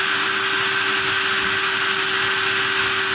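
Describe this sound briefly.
DeWalt cordless drill running at speed, spinning a brass cartridge case in a shell holder while it is wiped with a cloth to remove leftover polish.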